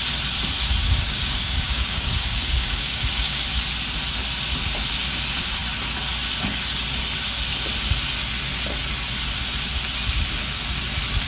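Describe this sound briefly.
Chicken breasts sizzling steadily in a hot cast-iron grill pan, searing to get grill marks, with a few faint clicks.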